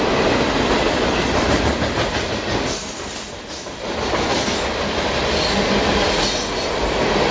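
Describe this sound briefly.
Long freight train of double-stack container well cars rolling steadily past at close range, wheels clattering over the rails with a few high wheel squeals.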